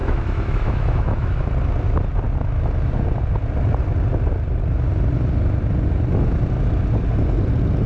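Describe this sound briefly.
Steady wind rush on the action camera's microphone aboard a moving Peugeot Métropolis three-wheeled scooter, over the scooter's single-cylinder engine, whose pitch rises and falls with the throttle.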